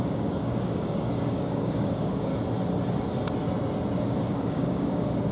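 Steady low rumble and hum of a docked cruise ship's machinery running, with one faint click about three and a half seconds in.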